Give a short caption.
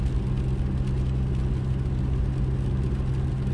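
Steady in-cabin drone of a car driving at motorway speed, its engine hum and tyre noise on the wet road running evenly without change.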